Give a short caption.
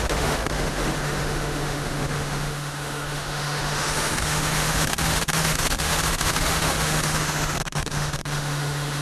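Wind rushing hard over the microphone of a wing-mounted camera on a flying RC airplane, over the steady hum of the electric motor and propeller.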